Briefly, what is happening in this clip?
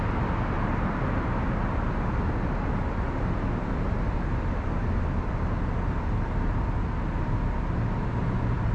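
Steady low rumble of traffic in a covered lower-level street.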